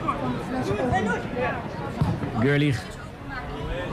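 A football kicked once: a single sharp thump about two seconds in, as the ball is struck long.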